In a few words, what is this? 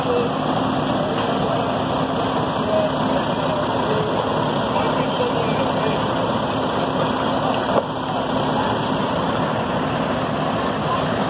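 fire truck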